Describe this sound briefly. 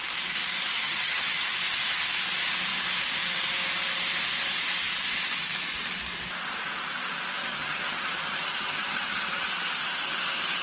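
KATO N-gauge model train (683 series 4000 'Thunderbird') running on layout track: a rolling hiss of wheels on rails that swells as the train nears and fades as it goes.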